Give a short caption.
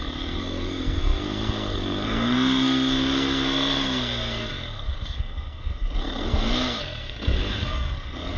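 Dirt bike engine revving up and down again and again on a rough off-road climb.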